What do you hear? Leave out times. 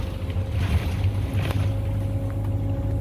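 Minibus engine and road noise heard from inside the passenger cabin, a steady low rumble.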